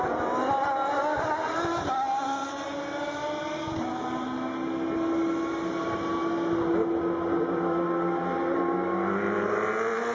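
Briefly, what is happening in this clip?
Endurance race cars accelerating out of a slow corner one after another. Their engine notes climb in pitch as they pull away and drop at an upshift, while other cars' engines run on underneath.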